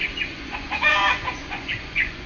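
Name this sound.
bird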